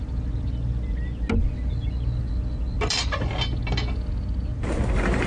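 Hard plastic toy parts being handled: one sharp click about one and a half seconds in, a few lighter clicks later, and a rustling scrape near the end, over a steady low hum.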